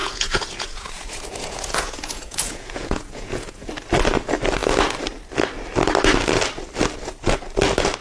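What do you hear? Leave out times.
Crushed ice being bitten and chewed in big mouthfuls close to the microphone: continuous, rapid crunching and crackling.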